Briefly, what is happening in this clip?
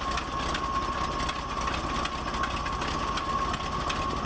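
1968 Chevrolet C70 grain truck running while its dump hoist raises the grain box.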